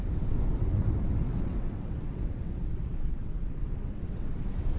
Covehithe Beach, Suffolk, UK - sand martins
Sand Martins can just about be heard coming and going as they fight over nesting holes in the cliffs high up above this lovely, windswept beach at low tide, at Covehithe. Not the best microphones, but the martins were so beautiful.